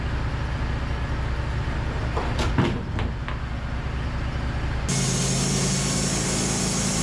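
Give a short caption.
Wood-Mizer LT15 Wide portable bandsaw mill's engine running steadily, not cutting.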